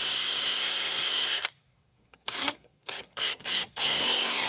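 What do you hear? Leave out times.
Cordless DeWalt drill turning a 1¼-inch Forstner bit into a 6x6 wooden sill plate, boring a 3-inch-deep countersink for an anchor bolt. The motor's whine bends up and down in pitch as the bit loads up in the wood. It runs in long stretches, with several short stops and quick trigger bursts between them.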